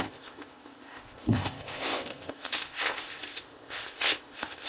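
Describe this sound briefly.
Packaging being handled and unwrapped: irregular crinkling and rustling with scattered clicks and knocks.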